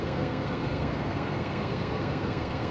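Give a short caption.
Sulzer diesel engine of a Class 060-DA (LDE2100) diesel-electric locomotive running steadily as the freight train approaches slowly, the rumble growing gradually louder as it nears.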